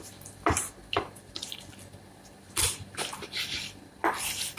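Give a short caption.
Knife cutting raw chicken breast on a wooden cutting board: irregular knocks and clicks of the blade against the board, with soft handling sounds of the meat.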